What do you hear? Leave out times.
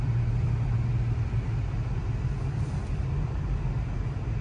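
Car engine running and road noise while driving.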